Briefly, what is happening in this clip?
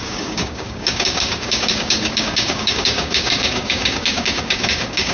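Fast typing on a keyboard.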